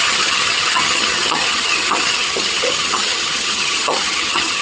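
Curry of potato, brinjal and tomato sizzling steadily in oil in a black wok, with a metal spatula stirring and scraping in fried onions and green chillies, clicking against the pan and plate about seven times.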